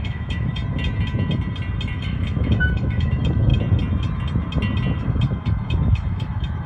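Railroad grade-crossing warning bell ringing in rapid, evenly spaced strikes, several a second, over a steady low rumble.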